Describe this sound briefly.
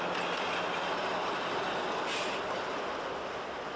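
Blackpool tram running close past on street-level track.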